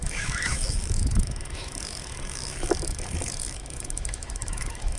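Spinning reel clicking as the angler plays a hooked smallmouth bass, the clicks densest right at the start, over a steady low rumble.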